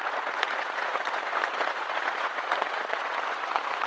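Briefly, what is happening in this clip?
Heavy rain falling on a tent's fabric, heard from inside the tent as a dense, steady hiss.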